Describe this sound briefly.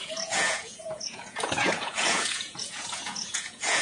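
Water poured from a steel mug over a water buffalo's head and neck, splashing and splattering onto its hide and the ground in repeated irregular pours.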